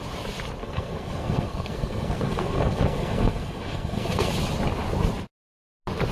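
Wind buffeting a nylon dome tent from inside: a steady low rumble of gusts on the microphone with the tent fabric rustling and crackling. The sound cuts out abruptly for about half a second near the end.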